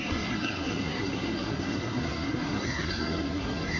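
KiHa E130 diesel railcar running on the line: a steady low rumble with a few faint, brief high tones coming and going.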